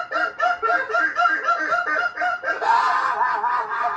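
A man's high-pitched laughter in quick, even pulses, about five a second; near three seconds in it turns into a denser, higher stretch of laughing.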